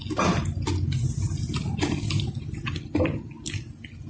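Someone chewing food: soft irregular wet clicks and smacks, the loudest about half a second in.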